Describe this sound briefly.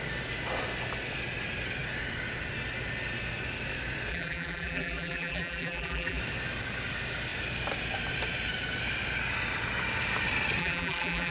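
Battery-powered TrackMaster toy train engine running along plastic track: a steady motor whir and wheel rattle.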